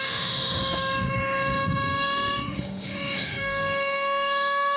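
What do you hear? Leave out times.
Scratch-built RC delta wing's motor and propeller whining steadily in flight, the pitch wavering slightly up and down as it flies and turns.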